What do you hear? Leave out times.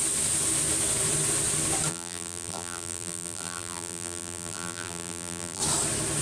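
Igado frying in a wok with a steady sizzle.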